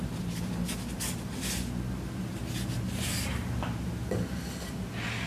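Metal spatula spreading and scraping buttercream across the top of a cake in a series of short scraping strokes, with a single sharp click about four seconds in, over a steady low hum.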